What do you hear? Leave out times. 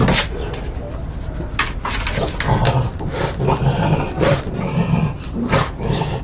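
A little dog giving a run of short, unusual-sounding barks, irregularly spaced.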